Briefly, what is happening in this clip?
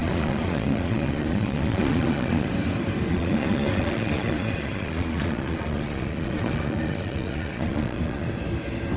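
Double-stack intermodal container cars of a freight train rolling past at steady speed: a continuous rumble of steel wheels on rail, with an occasional clack as trucks cross rail joints.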